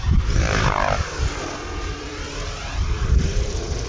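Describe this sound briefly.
RC model helicopter flying aerobatics, its motor and rotor pitch sweeping up and down as it manoeuvres overhead, with wind rumbling on the microphone.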